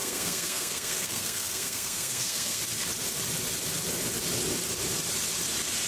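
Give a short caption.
Heavy rain pouring steadily in a thunderstorm.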